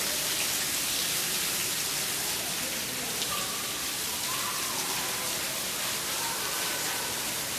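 Water splashing steadily from a small fountain jet onto pebbles in a pool, a constant hiss.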